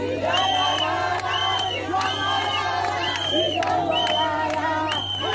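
A crowd singing and cheering, with a shrill, high-pitched call repeated about once a second over the voices.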